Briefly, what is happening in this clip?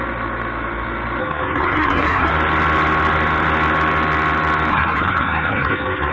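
Paramotor engine and propeller running in flight.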